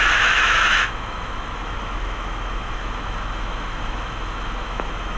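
The four-cylinder Lycoming engine of a Robin DR400/180 running steadily in cruise, heard as a drone through the cockpit intercom. A hiss cuts off suddenly about a second in, and a single click comes near the end.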